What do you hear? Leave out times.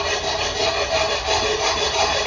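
Clay mortar being scraped and spread with a small metal spatula against ceramic stove tiles.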